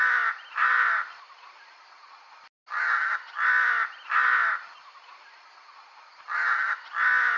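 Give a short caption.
Crow cawing in runs of three to five caws.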